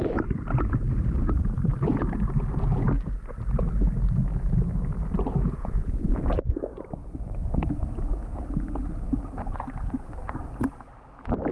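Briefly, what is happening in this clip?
Water sloshing and gurgling around a camera held at and under the surface of a shallow stream: a muffled, dull rush with frequent knocks and clicks as the camera moves through the water. It briefly drops away a few times as the camera comes up out of the water.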